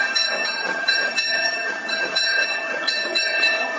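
Steam locomotive bell ringing steadily on the C.K. Holliday, struck about two to three times a second with its tones ringing on between strokes.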